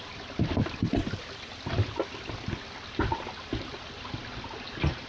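Footsteps of rubber gumboots on wet stones of a stream bed: irregular clomps and knocks, heaviest about half a second in, over the faint trickle of the stream.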